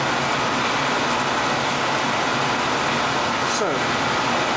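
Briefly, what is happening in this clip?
Steady, even rushing noise of room ventilation or air handling, unchanging in level throughout.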